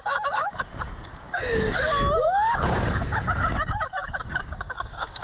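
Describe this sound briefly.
Two men screaming, whooping and laughing in wavering high voices while flung through the air on a reverse-bungee slingshot ride, with wind buffeting the on-ride microphone as a low rumble.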